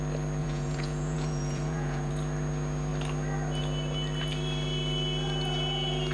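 Eating by hand: soft scattered wet clicks of fingers mixing rice with curry, and of chewing, over a steady electrical hum. A thin high steady tone comes in about three and a half seconds in and lasts a couple of seconds.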